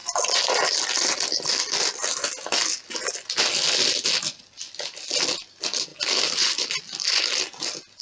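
Clear plastic packaging crinkling and crackling as it is handled, dense for the first half and then in sparser bursts with short pauses.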